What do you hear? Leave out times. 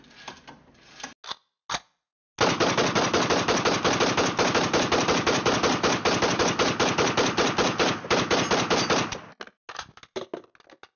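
Drill press motor running steadily with a low hum and a high whine.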